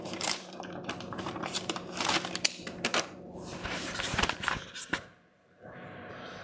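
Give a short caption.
Handling noise of a hard drive being unwrapped and mounted.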